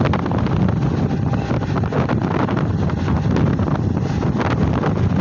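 Wind rushing over the microphone as a Mumbai suburban electric local train runs at speed, with the steady rumble of the train and scattered clicks of the wheels on the rails.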